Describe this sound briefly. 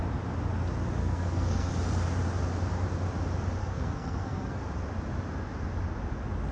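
Street traffic: a steady din of road vehicles.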